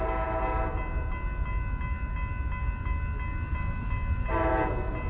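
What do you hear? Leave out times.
Approaching double-deck commuter train sounding its air horn in six blasts: long, short, long, long, short, long. Crossing bells ring steadily underneath.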